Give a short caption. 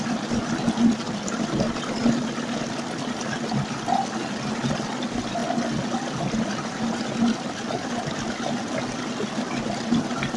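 Small stream splashing down a little cascade over rocks: a steady rush of water, with a few brief louder moments.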